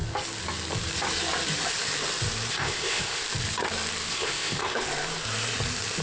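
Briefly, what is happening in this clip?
Sliced onions sizzling as they caramelize in a stainless steel pot, stirred and scraped with a wooden spatula that knocks sharply against the pot's side again and again.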